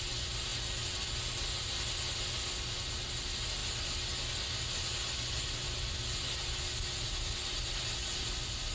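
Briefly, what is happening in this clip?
Aerosol spray can hissing in one continuous, steady spray, with a low rumble underneath.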